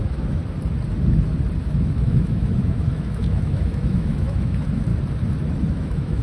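Thunder rumbling continuously and low, with rain falling.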